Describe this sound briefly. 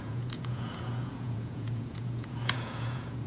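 Half-diamond lock pick scraping and clicking against the pin stacks inside a Corbin padlock's keyway, working the back pins under tension. Scattered sharp clicks.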